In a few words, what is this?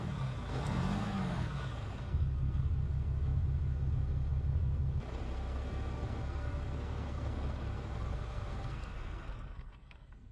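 diesel engine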